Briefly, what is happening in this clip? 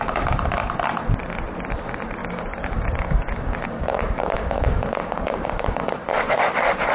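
Fingertips tapping fast and irregularly on small handheld objects, a dense patter of light clicks.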